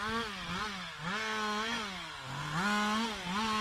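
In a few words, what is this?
chainsaw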